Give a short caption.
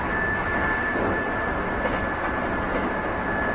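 Sanyo 5000-series electric train running at steady speed, heard from inside a motor car: the Mitsubishi MB-3020 traction motors and gears give a steady high whine over the rumble of the wheels on the rails.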